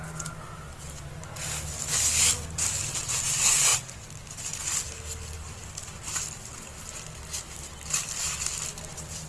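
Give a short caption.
Plastic-bag yarn crinkling and rustling in irregular bursts as it is pulled through and hooked into a crocheted plastic doormat, over a steady low hum.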